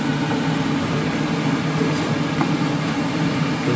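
Prawns simmering in banana sauce in a frying pan on a gas burner: a steady sizzling hiss over a continuous low hum, with a couple of faint ticks from the wooden spatula.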